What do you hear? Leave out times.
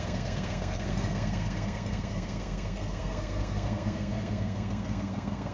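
Swapped-in LS V8 engine of a 1968 Chevrolet Impala running at a low, steady idle as the car creeps along at walking pace.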